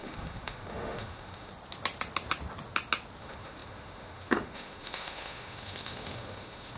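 Small plastic toy kitchen pieces, a ladle, pot and plate, clicking and tapping against each other in a quick run, then one sharp knock about four and a half seconds in, followed by a soft hiss.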